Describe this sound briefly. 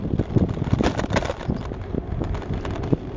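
Brompton folding bicycle being ridden over paving: tyre and road rumble with many small clicks and rattles over bumps, and wind buffeting the microphone.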